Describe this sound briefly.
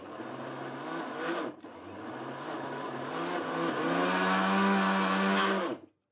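Tefal electric chopper blending a thick, oily paste of bacon, anchovies and dried tomatoes, its motor whirring in three runs.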